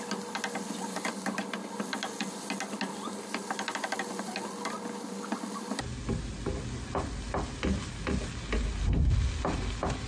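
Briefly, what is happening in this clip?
Kimchi fried rice sizzling in a frying pan while a spatula stirs and scrapes it, with small clicks of the spatula on the pan.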